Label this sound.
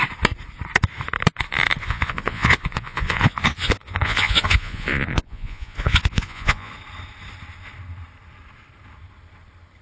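wind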